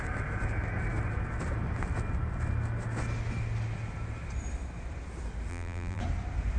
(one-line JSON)
{"title": "Smithfield, Dublin, Ireland", "date": "2011-07-18 12:03:00", "description": "A public square in Dublin, Smithfield, that is supposed to be a quiet space, but is constantly under construction. Teenagers from the are that I have worked with have no memory of this square without the sounds of construction.", "latitude": "53.35", "longitude": "-6.27", "altitude": "21", "timezone": "Europe/Dublin"}